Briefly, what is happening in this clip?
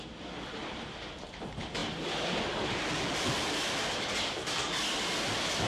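Metal roll-up shutter door being raised.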